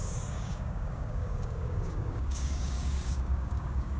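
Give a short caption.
Aerosol spray paint can hissing as outlines are sprayed.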